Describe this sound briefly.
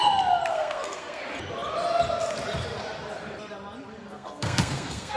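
Volleyball rally in a gym.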